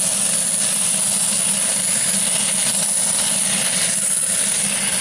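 Compressed air hissing steadily through a homemade venturi-fed PVC aircrete foam gun as it sprays soap foam. The air supply is unregulated at about 90 psi.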